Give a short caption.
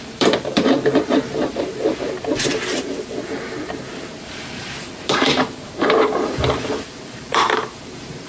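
Plastic toy kitchen pieces being handled: light hard-plastic clacks and knocks as toy cups and velcro toy food are picked up and set down.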